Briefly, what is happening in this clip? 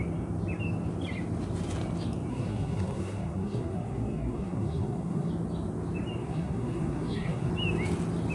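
Open hive of honey bees humming: a steady low drone from the bees on the frames.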